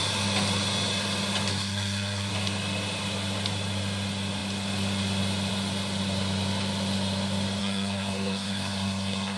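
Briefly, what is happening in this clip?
Kubota DC70 combine harvester's diesel engine running steadily under load as it harvests rice.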